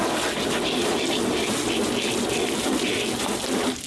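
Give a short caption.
Water from a garden hose running into a clear plastic tub and splashing over a cyanotype print, rinsing the leftover chemistry off the paper.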